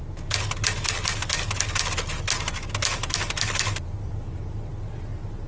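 Typing: a quick, uneven run of about fifteen sharp key clicks lasting a few seconds, then it stops.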